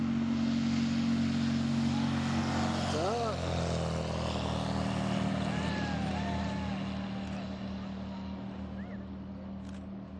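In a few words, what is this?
aircraft engine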